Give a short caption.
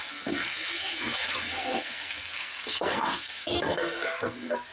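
Steel spoon stirring and scraping brinjals and ground masala around a stainless-steel kadai in irregular strokes, over the sizzle of the spices frying in oil.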